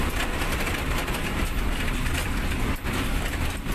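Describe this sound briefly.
Steady engine and road noise inside a minivan's cabin while driving on a wet road, the engine note shifting in pitch now and then.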